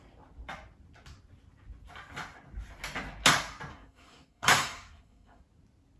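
Dogs nosing at a plastic puzzle feeder: its plastic pieces clack and scrape in a run of short knocks, two of them much louder, about three and four seconds in.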